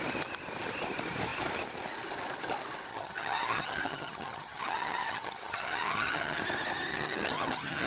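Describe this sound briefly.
Electric RC truck's motor whining and rising in pitch with each burst of throttle, over the rattle of the chassis and tyres on dirt, heard from a camera mounted on the chassis.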